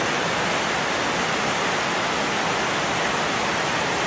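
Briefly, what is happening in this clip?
Heavy rain pouring down steadily, with runoff streaming off the edge of a roof.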